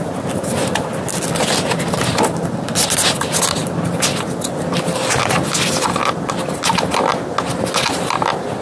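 Hands threading and knotting a braided nylon rope through a metal hook on a wooden post: rope rustling and sliding, with scattered light clicks of the hardware that come thick and fast between about four and a half and eight and a half seconds in.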